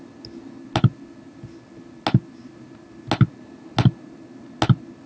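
Computer mouse button clicked five times, spread unevenly over about four seconds. Each click is a faint, quick press-and-release pair of ticks.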